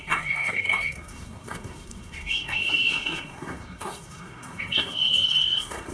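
Three high whistled tones about two seconds apart, each sliding up and then held for most of a second, each a little higher in pitch than the last, with light scuffling and clicks between them.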